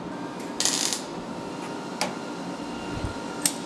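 Light metal-on-metal handling of a slide hammer on a steel fixture: a short rattle about a second in, then a few sharp metallic clinks.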